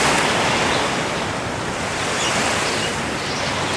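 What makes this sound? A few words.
sea waves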